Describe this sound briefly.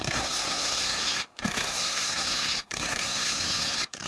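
Turning tool cutting into a large blue pine bowl blank spinning on a wood lathe, tearing off shavings.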